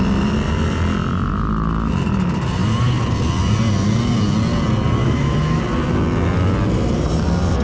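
Several motor scooter engines running together, their pitches wavering up and down as they rev and ease off.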